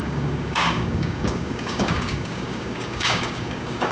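Hands handling computer parts inside a desktop PC case: a few sharp plastic-and-metal clicks and knocks, the loudest about a second in, with a low hum fading under them.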